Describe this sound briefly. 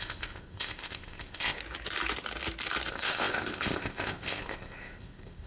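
Foil Yu-Gi-Oh booster pack being torn open and its cards slid out of the wrapper.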